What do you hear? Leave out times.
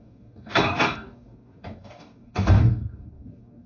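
A few separate knocks and clunks of a microwave oven being loaded.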